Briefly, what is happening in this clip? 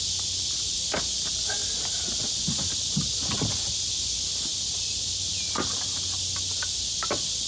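Split firewood being stacked by hand onto a woodpile.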